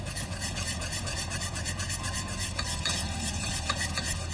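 A spoon stirring and scraping inside a stone-coated cooking pot: a steady scraping rasp, with a few light knocks of the spoon against the pot, the sharpest about two and a half seconds in.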